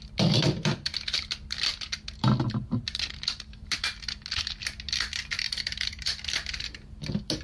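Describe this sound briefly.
Hard-plastic parts of a DX Cho ToQ-Oh combining robot toy being unclipped and pulled apart by hand into separate train cars: a steady run of clicks, snaps and clacks.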